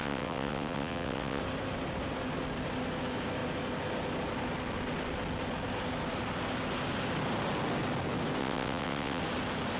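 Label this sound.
engine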